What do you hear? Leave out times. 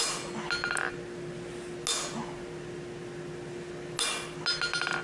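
Blacksmith's hammer striking a hand-held top tool on hot mild steel over the anvil, drawing out the lobes of a forged oak leaf.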